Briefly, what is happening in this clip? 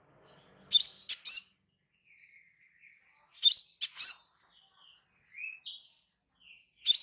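Crimson sunbird (kolibri sepah raja) calling.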